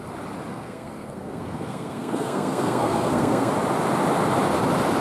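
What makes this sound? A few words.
ocean waves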